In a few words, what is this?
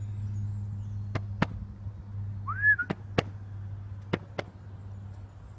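whistle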